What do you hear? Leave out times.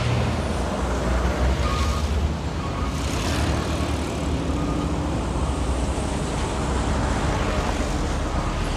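Road traffic noise heard from a moving vehicle: a steady low rumble of engine and tyres, with other vehicles swelling past a few times.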